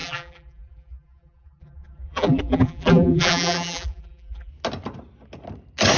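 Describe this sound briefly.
Makita 18V cordless impact driver with a socket rattling out the bolts of a car's rear seat base. It runs in about five short hammering bursts, with clunks of the tool and loosened bolts in between.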